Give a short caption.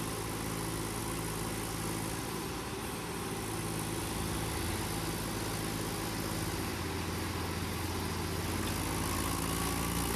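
Diesel engines of a Massey Ferguson tractor and a Mahindra 265 DI tractor running hard under load as one tries to pull the other out of deep mud by a chain.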